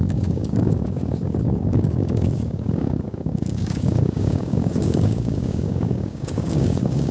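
Steady low rumble of an outrigger boat moving across choppy sea, with wind buffeting the microphone and water rushing past the hull.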